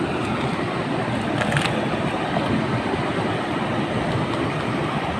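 Steady rushing of whitewater river rapids close by, with a brief clatter about one and a half seconds in.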